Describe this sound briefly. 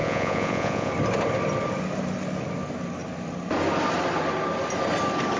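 John Deere tractor engine running under load while pulling a McHale V660 round baler, with the baler's machinery working and a steady high whine over the engine. The sound shifts abruptly a few times.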